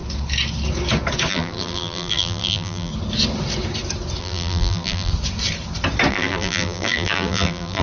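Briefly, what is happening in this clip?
Light metallic clicks and jingles of small coil retaining springs sliding on a guide wire and knocking against a parking-brake shoe as they are worked onto the retaining pin.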